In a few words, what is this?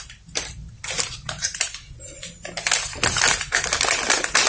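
plastic sachet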